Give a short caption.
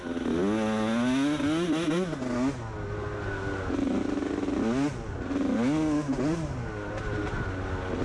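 Dirt bike engine revving up and down again and again as the throttle is worked through mud, with the rattle of the bike over rough ground.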